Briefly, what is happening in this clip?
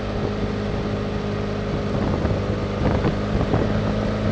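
BMW F800GS parallel-twin engine running under way, its pitch rising and falling with the throttle, over a steady rush of wind and road noise.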